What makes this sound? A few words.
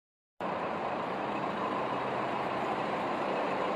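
freight train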